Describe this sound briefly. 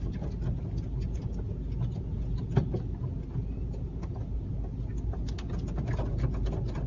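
Steady low rumble of a car, heard from inside the cabin, with scattered short, sharp sounds over it.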